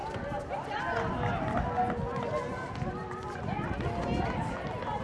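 Netball players shouting and calling to one another during play, several voices overlapping, with running footsteps thudding on the hard court.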